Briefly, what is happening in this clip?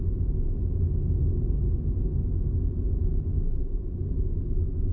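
Steady low engine and road rumble heard inside a moving car's cabin, dipping briefly a few times.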